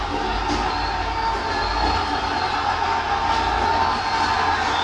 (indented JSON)
{
  "title": "Egyptian Clashes",
  "date": "2011-01-28 13:07:00",
  "description": "After the friday 28 muslim prayer people started to protest against the 30 years regime. Here the clashes between people and police.",
  "latitude": "31.19",
  "longitude": "29.90",
  "altitude": "15",
  "timezone": "Africa/Cairo"
}